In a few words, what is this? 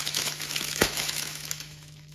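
plastic bag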